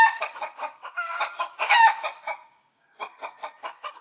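Chicken clucking rapidly, with a loud squawk at the start and another about two seconds in; the clucking pauses briefly near the three-second mark, then resumes.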